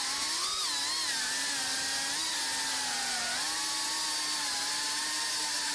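FPV racing quadcopter's motors and propellers buzzing in flight, the pitch rising and falling with the throttle: it climbs about half a second in and drops briefly a little before the middle.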